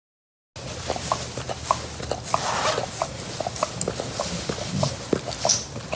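A dog licking a man's face and beard: an irregular run of short wet licking smacks, starting about half a second in.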